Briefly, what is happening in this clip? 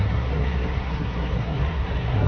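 Diesel engine of a double-decker coach driving away, a steady low rumble that grows fainter.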